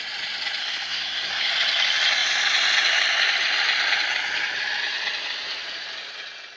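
Model Class 153 railcar running across a model viaduct: a steady mechanical rattle of its wheels and drive on the track, growing louder as it passes about two and a half seconds in, then fading, before cutting off abruptly near the end.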